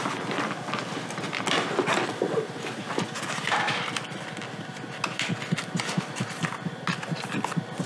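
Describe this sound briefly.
Hands handling small objects: scattered light clicks and soft knocks with rustling.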